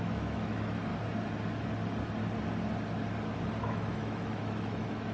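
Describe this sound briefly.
Steady machine hum: a low drone under an even rushing noise, unchanging throughout.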